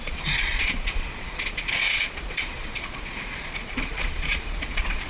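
Rustling and clicking of dive gear and clothing being handled and shifted about, with a few sharper clatters around half a second and two seconds in, over a low steady rumble.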